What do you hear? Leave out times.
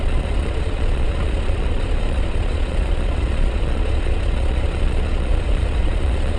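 Tow truck's engine idling steadily, with a low, even throb.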